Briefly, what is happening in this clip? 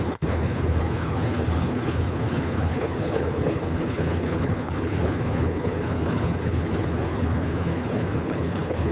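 Double-stack intermodal container cars rolling past at steady speed: a loud, continuous rumble of steel wheels on the rails.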